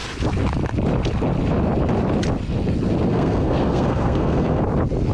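Wind buffeting the microphone of a mountain biker's action camera at riding speed, a loud, dense rumble broken by scattered knocks and clicks from the bike over rough ground.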